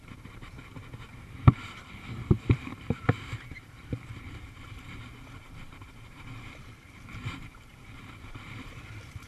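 About six sharp knocks on a small flat-bottomed boat's hull, the loudest one near two seconds in, as a pole is worked against it while the boat is poled through brush. Between and after them, a faint steady low rumble.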